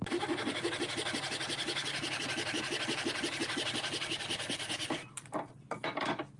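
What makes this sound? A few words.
handsaw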